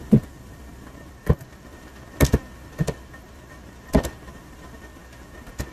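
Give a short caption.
Keys of a computer keyboard being pressed one at a time: about a dozen short, separate clicks at an uneven, unhurried pace, some in quick pairs.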